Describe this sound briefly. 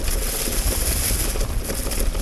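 E-mountain bike riding over a leaf-covered dirt trail: tyres crackling and rustling through dry leaves over a low rumble, with scattered knocks from the bike.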